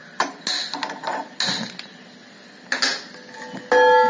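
Metal kitchenware handled over a gas stove: a few sharp clicks and knocks, then a stainless steel vessel set down on the burner grate with a ringing clang near the end.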